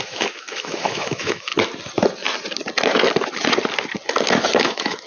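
Cardboard box being opened and handled by hand: irregular crinkling and scraping with many small sharp clicks and knocks.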